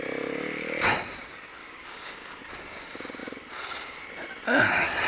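Motorcycle engine running as the bike rides over rough wet gravel, its revs rising and falling. Short loud bursts of rushing noise come at the start, about a second in, and near the end.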